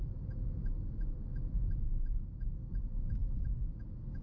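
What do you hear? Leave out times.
Steady low rumble of tyres and engine inside the cabin of a 2021 Perodua Ativa 1.0 Turbo, with its turbocharged three-cylinder engine, cruising at highway speed.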